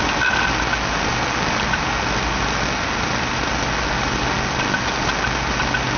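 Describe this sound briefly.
Steady low hum and hiss of background noise picked up by the microphone.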